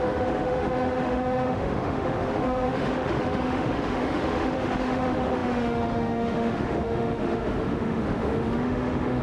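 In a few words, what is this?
model aircraft motor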